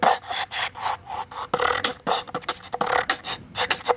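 Beatboxing through a handheld megaphone: quick percussive mouth sounds, several a second, without words.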